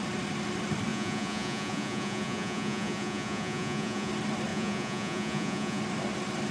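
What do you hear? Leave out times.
Propane forklift engine idling with a steady, even hum.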